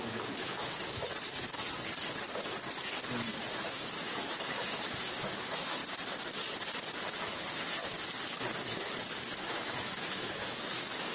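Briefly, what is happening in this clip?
Steady rain falling: a dense, even hiss of drops with fine individual drop ticks.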